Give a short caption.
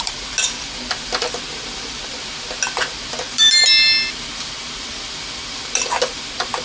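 Metal spoon clinking and scraping against a metal cooking pot as rice is stirred, in scattered short knocks.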